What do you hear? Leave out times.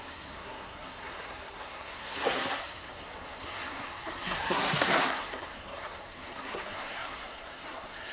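Ocean surf washing onto a beach.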